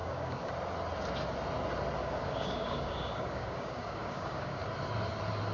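A steady low hum and rumble with a few light clicks.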